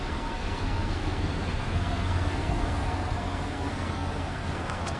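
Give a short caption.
Road traffic on a narrow town street.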